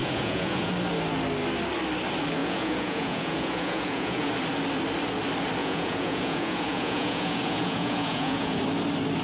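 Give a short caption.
Pack of dirt late model race cars' V8 engines running hard around a dirt oval: a steady, loud engine din whose pitch wavers as cars pass.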